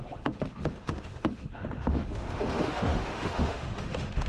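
A big Atlantic halibut thrashing at the surface beside a boat's hull, with irregular splashing and knocks that grow busier about halfway through as it is gaffed.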